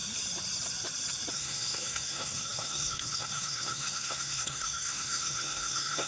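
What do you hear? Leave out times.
Steady chorus of night insects trilling in several high, even bands.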